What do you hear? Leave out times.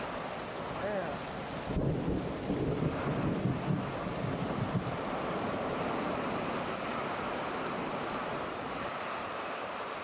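Heavy rain pouring down hard in a severe thunderstorm, a loud steady hiss.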